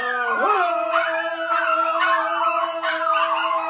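Two people singing a long wordless, howl-like note together. A lower voice settles onto one pitch just under a second in and holds it steady, while a higher voice warbles and wavers above it.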